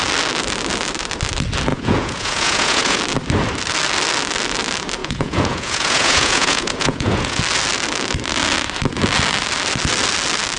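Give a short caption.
Professional fireworks display: aerial shells and comets going off in rapid, irregular succession, many sharp bangs over a continuous fizzing hiss.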